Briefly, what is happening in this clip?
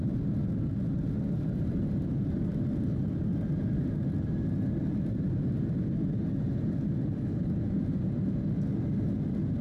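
Jet airliner's engines at takeoff power heard from inside the cabin: a loud, steady rumble through the takeoff roll and liftoff.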